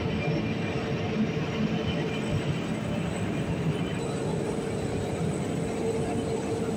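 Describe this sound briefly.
Steady machine hum of electric water pumps running, with a constant mid-pitched tone over an even rumble.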